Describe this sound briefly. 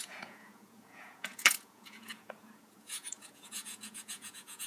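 A stick of ochre dry pastel scraped quickly back and forth on a small plate to grind it into powder.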